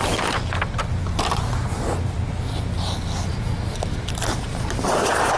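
Rustling and scraping of Mohawk Air.o carpet being pulled and folded back by hand, in two bursts: a short one at the start and a longer, louder one near the end.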